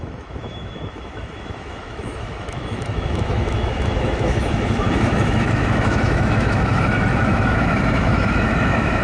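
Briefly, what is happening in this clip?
SM42 diesel-electric shunting locomotive's diesel engine running as the locomotive passes hauling a wagon.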